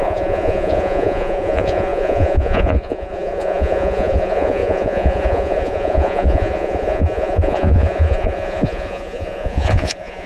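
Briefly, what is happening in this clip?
Pool water heard through an action camera's sealed underwater housing: a steady, muffled rush with irregular low thumps from swimmers moving nearby.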